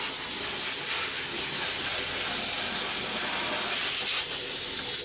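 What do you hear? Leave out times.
Compressed-air blow gun on an air hose hissing as it blows dust and dirt out of a car.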